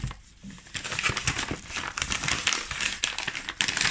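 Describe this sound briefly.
Padded kraft-paper mailer being opened and its bubble-wrapped contents pulled out.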